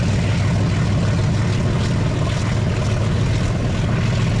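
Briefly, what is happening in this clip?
ALCO HBU-20 diesel locomotive engine running steadily with a rapid, low chugging beat.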